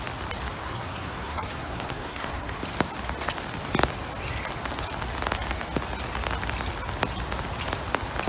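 Steady rain falling on leaves and the ground, with many scattered sharp drop clicks.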